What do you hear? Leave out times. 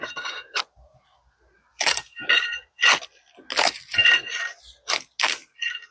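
A steel bark spud (an ice-chipper blade) jabbed against a log and pried under the bark to strip it. About a dozen irregular sharp strikes, several with a short metallic ring.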